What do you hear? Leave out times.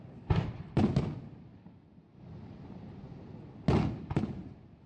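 Aerial fireworks shells bursting in a steady sequence.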